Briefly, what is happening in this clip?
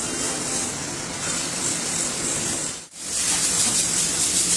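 Hand-held angle grinder with an abrasive disc buffing the rubber of a truck tyre casing: a loud, steady, high grinding noise. It breaks off abruptly a few times, with a quieter steady workshop noise before and after the loudest stretch.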